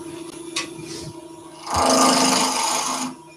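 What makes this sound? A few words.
wood lathe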